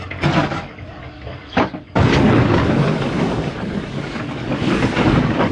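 A few knocks, then, about two seconds in, loud close-up rustling and crinkling of a blue plastic tarp being handled.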